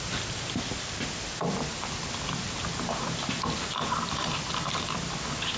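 Scattered light clicks and taps, small hard knocks coming a few at a time, from hands working at the fuel filler opening of a C3 Corvette. There is a cluster about three and a half seconds in and another near the end.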